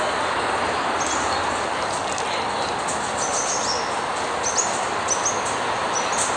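Steady outdoor background noise with several short, high bird chirps scattered through.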